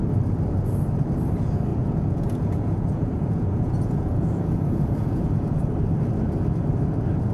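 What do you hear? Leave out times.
Steady low rumble inside the cabin of an Airbus A350-900 in flight: its Rolls-Royce Trent XWB engines and the air rushing past the fuselage, unchanging throughout.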